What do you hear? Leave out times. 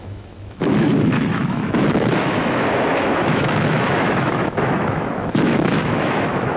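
Italian field artillery firing: several heavy reports.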